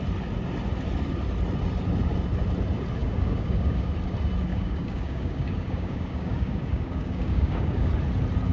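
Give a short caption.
Lake car ferry San Cristoforo running its engines as it comes into port.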